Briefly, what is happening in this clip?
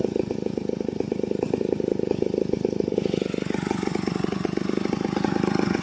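Large two-stroke chainsaw idling.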